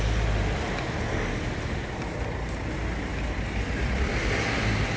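Steady low rumble of town-centre traffic and street noise.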